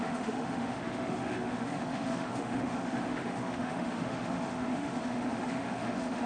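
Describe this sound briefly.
Saltwater reef aquarium's water circulation: a steady rush of running water with the even hum of its pumps.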